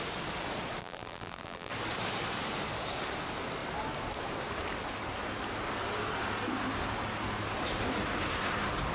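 Steady outdoor background noise of a seaside park, with a low rumble underneath. About eight seconds in, wind buffets the microphone more strongly for a second or two.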